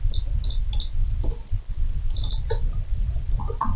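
Computer keyboard typing: keys clicking in several quick bursts of a few strokes each, over a low steady hum.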